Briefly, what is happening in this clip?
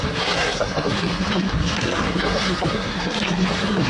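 Water rushing past an outrigger canoe riding a wave, with wind on the microphone and a few paddle splashes.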